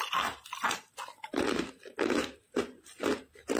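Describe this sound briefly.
Hard, clear ice cubes bitten and crunched between the teeth: a continuous run of sharp cracks and crunches as the pieces are chewed.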